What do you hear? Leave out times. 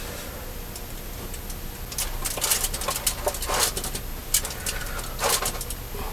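Hands working softened butter over a raw boneless prime rib roast in a foil pan on a wire rack: faint, irregular squishing and rustling handling sounds.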